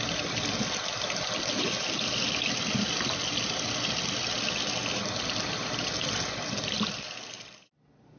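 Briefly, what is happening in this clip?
Kitchen faucet running steadily into a stainless steel sink, the water splashing over a bunch of asparagus being rinsed by hand.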